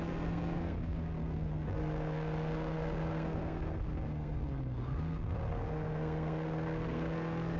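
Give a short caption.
Caterham Superlight's engine heard from the open cockpit under hard acceleration.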